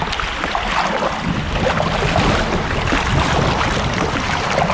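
Creek water flowing and splashing around a kayak, with the paddle blade dipping in on each stroke as short splashes scattered throughout.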